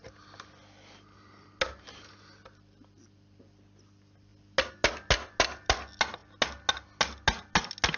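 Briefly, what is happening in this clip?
Sharp knocks and clicks of a tool and metal parts on a Kirby G4 vacuum's aluminium casing as a part is worked loose: a few scattered ones.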